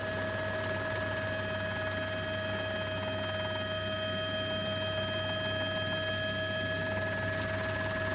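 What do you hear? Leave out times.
Race-broadcast field sound: a low engine hum and rushing noise from the camera motorbike following the bunch.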